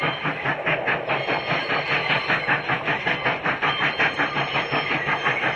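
Narrow-gauge steam locomotive working along the line, its exhaust beating in a quick, even rhythm over a hiss of steam.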